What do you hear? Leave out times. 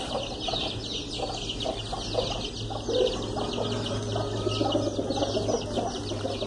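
A free-range hen clucking softly and intermittently while her chicks peep constantly around her.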